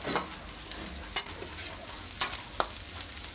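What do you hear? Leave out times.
Stir-frying in a steel wok: a metal spatula scrapes and clacks against the pan while vegetables sizzle in hot oil.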